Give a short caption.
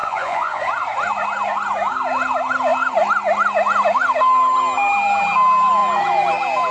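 Several fire engine sirens sounding as a convoy passes.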